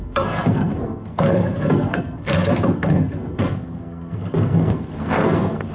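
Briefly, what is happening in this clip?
A series of knocks and thumps as a cardboard box of dry ice is pressed and shifted against the bare steel wall of a car's floor pan.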